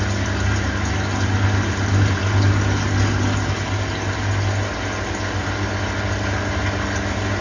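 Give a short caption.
Beko front-loading washing machine in its wash cycle: the drum turns laundry through sudsy water with a steady sloshing and motor hum.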